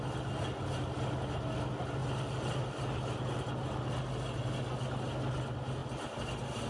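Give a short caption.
Northwest 80-D crane's engine running steadily.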